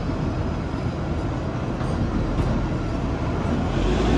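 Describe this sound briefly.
Kalka–Shimla narrow-gauge toy train running inside a long tunnel: a steady noise of wheels on rails and the moving coach.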